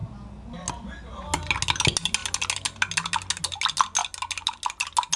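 Eggs being beaten in a glass mug, the utensil clicking rapidly and evenly against the glass. The clicking starts about one and a half seconds in, runs for about four seconds and stops just before the end.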